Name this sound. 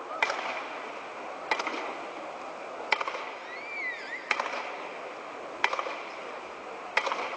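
jumping stilts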